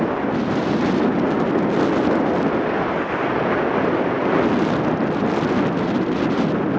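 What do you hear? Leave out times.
Wind buffeting the microphone at riding speed over the steady running of a Yamaha XTZ 750 Super Ténéré's parallel-twin engine and its tyres on the road.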